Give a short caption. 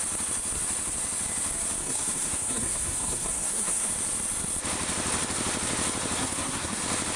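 Band saw running steadily as it rips a dry teak offcut lengthwise into a 2 cm board. The sound turns duller.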